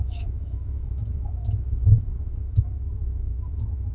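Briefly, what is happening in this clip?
Computer mouse clicking: about a dozen sharp, short clicks at irregular intervals over a low steady hum.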